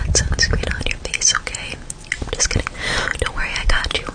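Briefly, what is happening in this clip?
Close-miked ASMR mouth sounds: wet clicks and smacks with whispering, many quick sharp clicks in a row.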